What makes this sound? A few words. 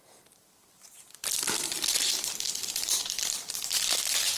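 foil wrapper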